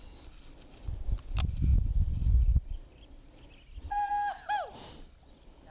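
Handling noise on the camera's microphone: a couple of sharp knocks and a loud low rumble as the camera is moved and set down on the ground. Just after the middle comes a short whistled call, one held note followed by a falling one.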